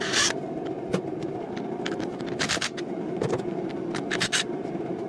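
Sharp metallic clicks and clinks, some in quick clusters of two or three, from tools and parts being handled as the timing advance of a CAV DPA diesel fuel injection pump is taken apart, with a short scrape near the start. A steady low hum lies underneath.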